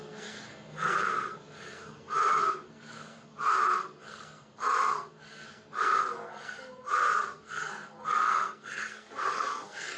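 Kone EcoDisc lift car travelling down, with a faint steady hum that stops about two-thirds of the way through as the car arrives. Over it, a loud harsh sound repeats evenly about every second.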